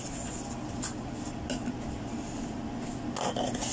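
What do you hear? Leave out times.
Small hard plastic toy pieces clicking and tapping as they are handled and set down, with three runs of rapid clicks.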